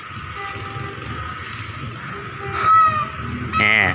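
Diesel locomotive horn sounding as two passing trains greet each other, held as a steady tone and louder for a moment about three seconds in, over the low rumble of a train.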